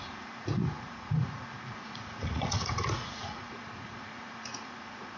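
Soft clicks and taps from a computer keyboard and mouse in a few small groups, over a faint steady hum.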